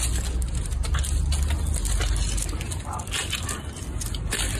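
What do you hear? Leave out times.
Shiba Inu walking and sniffing over dry fallen leaves on stone steps.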